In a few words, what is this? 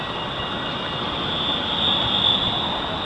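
street traffic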